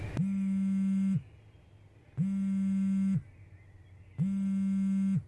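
Mobile phone buzzing with an incoming call: three low buzzes, each about a second long, about two seconds apart.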